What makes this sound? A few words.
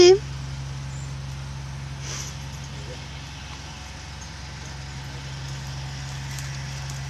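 horse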